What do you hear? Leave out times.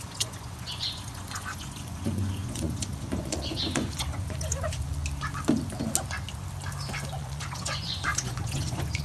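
White domestic ducks dabbling and splashing in a shallow tray of water.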